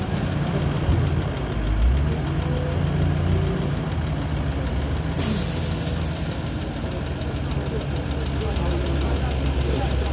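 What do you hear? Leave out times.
A motor vehicle engine running nearby, a steady low rumble throughout.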